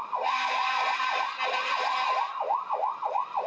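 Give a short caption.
Fire truck siren in fast yelp mode.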